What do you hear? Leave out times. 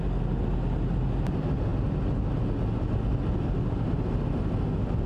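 Steady road noise inside a truck cab at highway speed: engine hum and tyre rumble, holding an even level throughout.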